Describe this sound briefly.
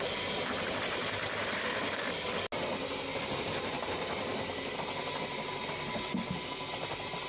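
Belt-driven cassava slicing machine running steadily while dried cassava roots are fed in and cut into strips.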